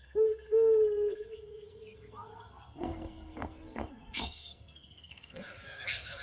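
A string of different wild animal calls one after another. A long held call over bird chirping comes first, then a run of shorter cries and sharp clicks.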